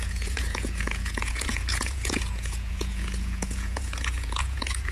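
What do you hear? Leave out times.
A metal spoon stirring and scraping in a plastic tub, beating an egg into flour for a batter.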